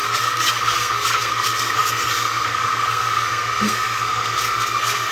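Paper towel rubbing and wiping over a glass plate, faint against a steady background hum with a thin whine.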